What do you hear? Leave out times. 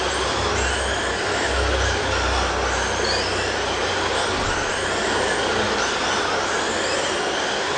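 Several 1/10-scale RC trucks racing around a dirt oval, their motors whining in overlapping high tones that rise and fall over and over as they speed down the straights and slow for the turns.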